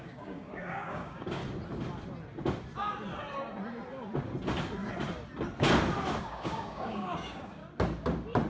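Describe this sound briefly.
Sharp slams on a pro wrestling ring, a wrestler's body hitting the mat, several times.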